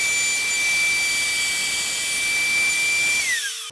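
Router in a lathe fluting guide running at full speed with a steady high whine, cutting a shallow flute along a softwood spindle. It is switched off about three seconds in, and its whine falls as it spins down.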